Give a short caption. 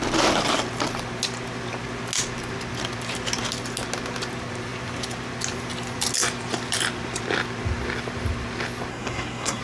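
Close-up eating sounds: a person biting and chewing tortilla chips, with crunches and scattered mouth clicks.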